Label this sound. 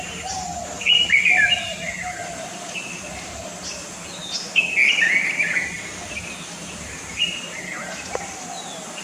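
bulbul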